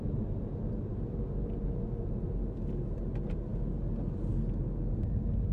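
A car being driven: a steady, low rumble of road and engine noise.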